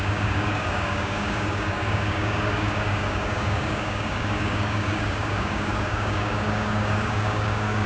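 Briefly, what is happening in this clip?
A steady low hum with a soft hiss over it.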